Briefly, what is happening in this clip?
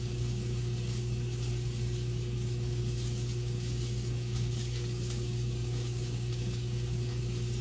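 Sausage frying in a skillet, sizzling steadily with faint scattered crackles, over a steady low hum.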